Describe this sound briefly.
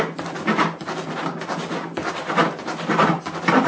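A knife sawing through a crusty loaf of bread on a wooden cutting board: a run of repeated rasping strokes, with the blade now and then knocking on the board.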